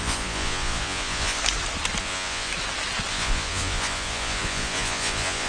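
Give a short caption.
Light rain pattering.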